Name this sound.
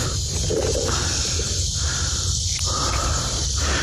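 pruning snips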